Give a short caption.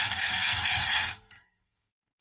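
Hacksaw cutting sheet stainless steel held in a bench vise, in quick, even strokes.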